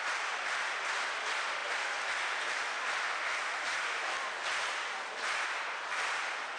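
An audience applauding: dense, steady clapping with no voices over it.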